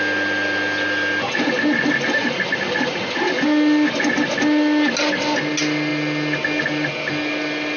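XYZprinting Da Vinci 3D printer printing: its stepper motors whine in steady tones that switch pitch every so often as the print head and bed move, with two sharp clicks a little past halfway.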